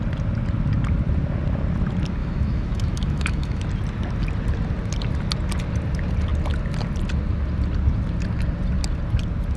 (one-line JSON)
{"title": "river Drava, Ptuj - river flow", "date": "2014-06-28 20:46:00", "description": "saturday evening soundscape close to the river Drava, cumulonimbus cloud reflected with descending sun, works on not so far away bridge, swifts and river gulls ...", "latitude": "46.42", "longitude": "15.87", "altitude": "224", "timezone": "Europe/Ljubljana"}